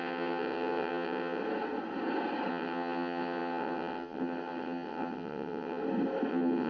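Steady rush of wind and sea noise on a sailing ship's deck, dipping briefly about four and a half seconds in.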